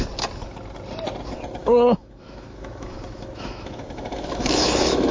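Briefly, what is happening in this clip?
A Rieju MRT 50's two-stroke 50cc engine being kick-started: a few knocks and scrapes.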